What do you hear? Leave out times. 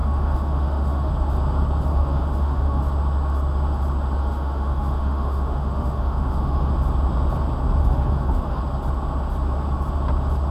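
Steady engine and tyre noise of a car driving at an even speed, heard from inside the cabin as a low drone.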